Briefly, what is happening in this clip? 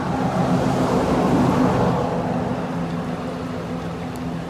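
A steady low engine hum.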